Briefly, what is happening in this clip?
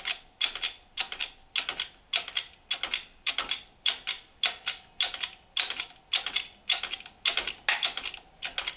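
Hand-pumped hydraulic bottle jack on a shop press.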